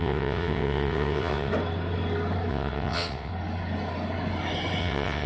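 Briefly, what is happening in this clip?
Hitachi Zaxis 210 excavator's diesel engine running steadily under load as the machine digs and swings.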